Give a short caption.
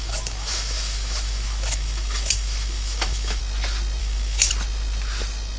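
Large steel tailor's shears cutting through cloth: a series of snips, with several sharp clicks as the blades close.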